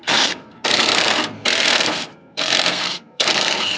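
Cordless Kobalt impact driver hammering in five short bursts of about half a second each, driving a screwdriver bit to turn out a long rusty slotted bolt.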